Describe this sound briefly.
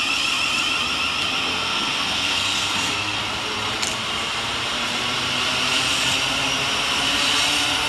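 Thameslink Class 700 electric multiple unit pulling away from the platform, its traction motors whining in several tones that slowly rise in pitch as it gathers speed.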